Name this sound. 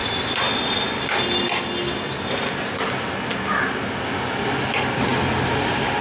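spoon and pan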